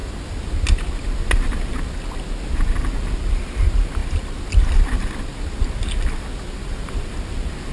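Muffled handling and movement noise picked up by a GoPro in its waterproof housing: low rumbling that swells and fades, with light water sloshing and a few sharp clicks, two of them a little past half a second in.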